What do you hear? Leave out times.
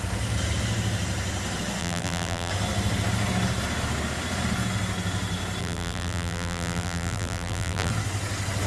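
Royal Enfield Interceptor 650's 648 cc parallel-twin engine running steadily at low revs.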